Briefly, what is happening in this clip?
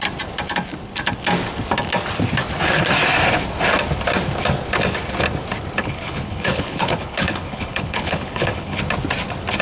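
A screwdriver is backing small screws out of a laser printer's sheet-metal shield and frame, making a run of quick metallic clicks and ticks. There are a few louder handling rattles from the tool and loosened metal parts.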